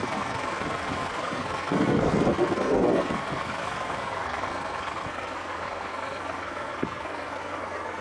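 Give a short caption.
Dump truck engine running steadily, with uneven bursts of wind buffeting the microphone.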